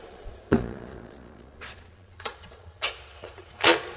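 A few separate sharp knocks and thumps of things being handled and set down, the loudest about a second in and near the end, over a low steady hum.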